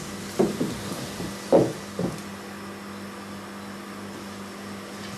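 Heavy prismatic LiFePO4 battery cells being set down on a tile floor and pushed into a row against each other: a few dull knocks, some in the first two seconds and two more near the end, over a steady hum.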